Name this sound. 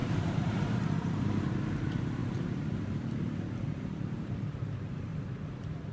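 background noise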